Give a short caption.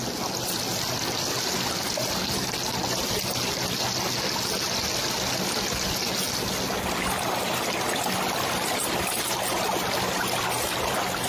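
Shallow river water running and trickling over rocks around the feet and the chain. The sound shifts abruptly a few times along the way.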